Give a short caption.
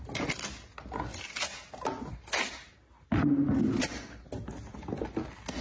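Ripe watermelon being cracked open and torn apart by hand.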